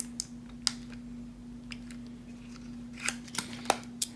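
Small sharp clicks and taps of hands handling a micro SD card and a camcorder's card slot, a few near the start and a cluster about three to four seconds in, over a faint steady hum.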